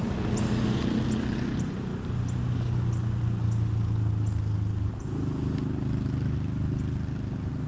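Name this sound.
engine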